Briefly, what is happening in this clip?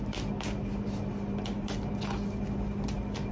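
A deck of tarot cards being shuffled by hand, a run of irregular short clicks and snaps as the cards slide and strike one another, over a steady background hum.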